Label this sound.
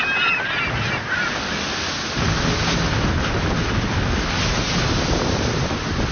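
bird flock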